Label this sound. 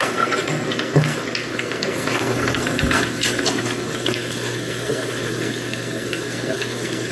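clicks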